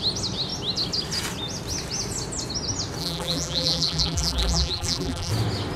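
Songbirds chirping and singing outdoors: a dense, continuous run of quick, high chirps from several birds, over faint background rumble.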